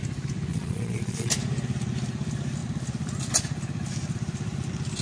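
An engine running steadily with a fast, even low pulsing, and sharp clicks about every two seconds.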